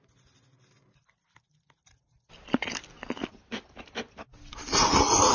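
Close-miked eating of cold noodles. It is faint at first, then crisp clicks and crunches from chopsticks and bites of shredded cucumber, then a long, loud slurp of noodles about five seconds in.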